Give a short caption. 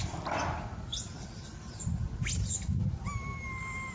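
Long-tailed macaques squealing during a scuffle.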